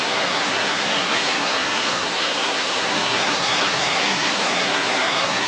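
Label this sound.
surf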